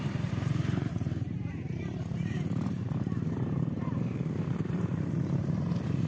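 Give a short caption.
Motocross dirt bike engines running on track in a steady, loud drone that holds its level throughout, with voices faint in the background.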